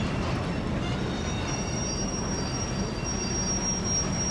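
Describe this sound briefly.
Freight train's covered hopper cars rolling slowly past, steel wheels rumbling on the rails with a thin, high-pitched wheel squeal that comes and goes.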